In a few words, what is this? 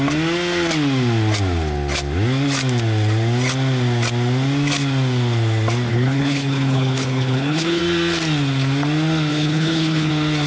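chainsaw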